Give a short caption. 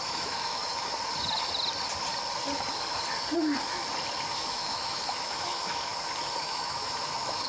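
Insects chirring steadily in the evening, several even, unbroken tones layered over each other.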